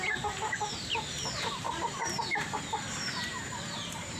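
Birds calling: runs of short, quick notes mixed with high chirps that fall in pitch, repeated many times, strongest in the first three seconds.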